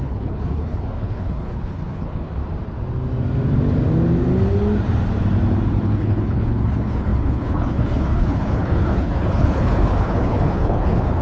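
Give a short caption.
Heavy diesel tractor-trailer pulling a tanker.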